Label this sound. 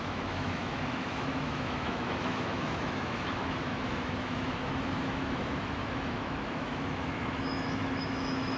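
traffic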